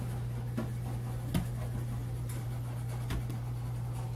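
Steady low hum in a small quiet room, with a few soft taps and rubs on an inflated exercise ball as the dog holds its paws on it and the handler steadies it; the clearest tap comes about one and a half seconds in.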